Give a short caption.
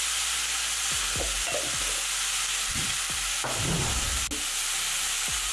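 Green beans and onions sizzling in hot oil in a kadai, a steady frying hiss.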